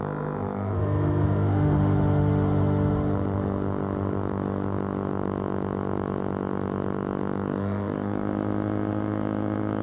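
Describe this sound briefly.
A 2021 Husqvarna 701 Supermoto's single-cylinder engine through a Wings aftermarket exhaust, being ridden.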